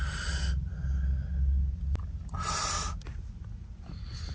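A person exhaling and drawing breath while smoking: a breathy hiss at the start, a louder one about two and a half seconds in and a fainter one near the end, over a low steady rumble.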